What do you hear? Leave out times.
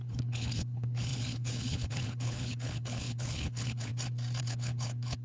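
Nova 3000 wood lathe running with a steady hum while a hand-held turning tool cuts into the inside of a spinning acacia bowl, a continuous rough scraping of wood being cut away.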